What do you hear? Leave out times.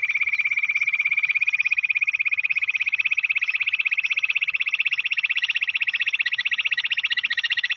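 Bush quail calls.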